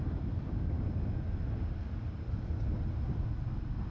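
Wind buffeting the microphone: a steady, uneven low rumble with no other clear sound standing out.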